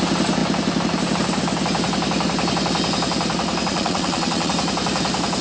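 Sawmill engine running steadily with a rapid, even knocking beat.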